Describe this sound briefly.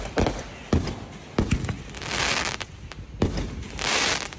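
Aerial fireworks going off: a string of sharp, irregularly spaced bangs as the bursts break overhead, with stretches of crackling hiss between them.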